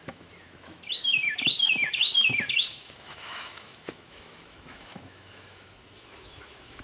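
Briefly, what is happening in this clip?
A songbird sings two phrases, each a quick run of four or five repeated, falling notes. In between come faint knocks and rustles as potatoes are set down on a pile on soil.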